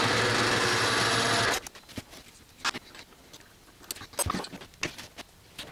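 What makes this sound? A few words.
metal lathe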